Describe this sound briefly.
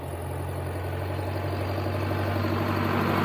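Diesel engines of two Case IH tractors (a 795 and an 845 XL) coming up the road: the engine note climbs in pitch several times and drops back as the driver works up through the gears, getting louder as the first tractor, towing a trailer of wrapped bales, draws near.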